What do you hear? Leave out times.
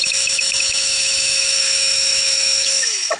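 Homemade lathe's motor and spindle running with a steady electric whine while a carbide-insert tool turns a metal bar, with a short squeak and a run of light ticks from the cut.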